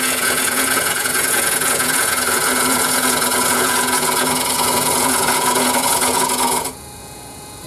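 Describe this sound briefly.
Lathe gouge cutting a spinning spalted maple bowl blank: a steady, loud rasping hiss of wood being sheared into shavings over the lathe's low motor hum.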